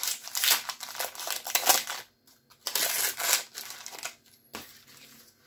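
A foil trading-card pack being torn open and its wrapper crinkled in the hands, in two spells of crackling, the second tailing off fainter. A single short click follows near the end.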